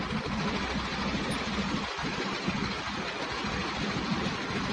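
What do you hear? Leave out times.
Engine powering a concrete mixer and its skip hoist, running steadily.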